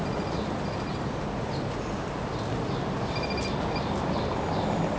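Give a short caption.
City street ambience: a steady wash of traffic and pedestrian noise, with faint quick series of high chirps several times over it.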